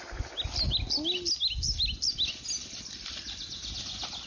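A small bird singing a quick run of short, high chirping notes for about two seconds, starting about half a second in, over faint outdoor background noise with a few low thuds.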